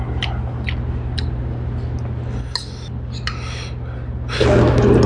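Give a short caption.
Metal utensils clicking against a steel stew pot and bowls over a steady low hum.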